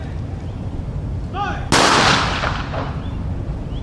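One volley of a ceremonial rifle salute: several rifles fired in unison about two seconds in, a single sharp crack whose echo dies away over about a second.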